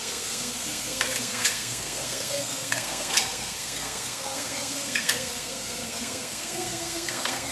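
Steady sizzle of grated onion masala frying in oil in a kadhai, with a few sharp clicks of a kitchen knife striking a steel plate as it cuts through a block of paneer.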